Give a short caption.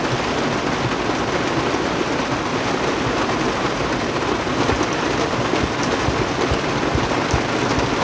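Heavy rain pouring down on a parked truck, heard from inside the cab: a steady hiss.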